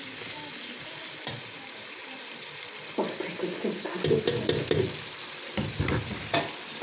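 Chicken karahi sizzling and frying in a metal pot while a spatula stirs it, scraping and knocking against the pot. The frying hiss is steady, and the spatula's sharp clicks come several times, most of them about four seconds in.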